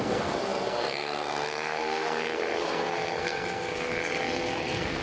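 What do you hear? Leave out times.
Racing scooter engines at high revs as bikes pass on the track, their pitch rising and falling as they go by.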